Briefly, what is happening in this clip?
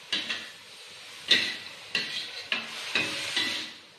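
Metal spatula scraping and clanking irregularly against a wok as bean sprouts with salted fish and garlic chives are stir-fried, with steady sizzling underneath.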